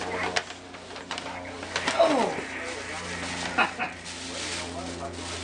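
Paper gift bag and tissue paper rustling and crinkling as a present is pulled out, over background voices and a steady low hum.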